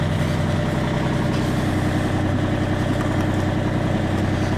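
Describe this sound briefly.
Yanmar marine diesel engine idling steadily, freshly serviced with new hoses, a cleaned heat exchanger and new mixing elbows.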